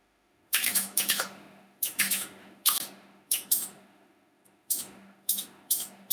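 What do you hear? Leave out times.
Keys struck on a computer keyboard.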